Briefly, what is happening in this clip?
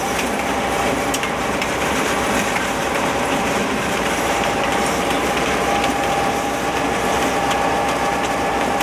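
EMD GP-9 diesel-electric locomotive running alongside at a steady speed: a steady diesel engine drone mixed with rolling noise, with road and wind noise from the car pacing it.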